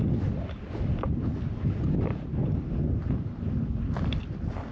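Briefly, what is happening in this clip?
Footsteps through dry grass and dirt, with brush rustling and scattered small snaps, and wind buffeting the microphone in uneven low swells.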